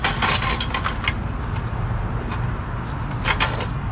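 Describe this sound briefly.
Light metallic clinks and rattles from an aluminium beach cart's frame and its loosened axle nuts being handled as the carriage is lifted off the axle.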